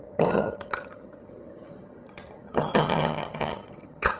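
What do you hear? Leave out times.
Ice cubes dropped into drinking glasses, clinking against the glass in several separate knocks.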